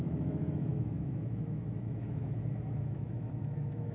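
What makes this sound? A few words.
bus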